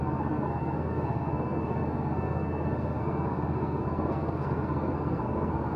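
Hydraulic press running with a steady motor hum while it presses a new wheel hub bearing into the steering knuckle. The hum cuts off abruptly near the end.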